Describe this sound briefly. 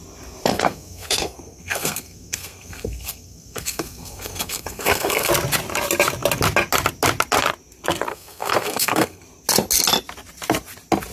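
Hammer driving a nail through a plastic rake head's socket into a wooden stick fitted as its new handle: a quick run of knocks.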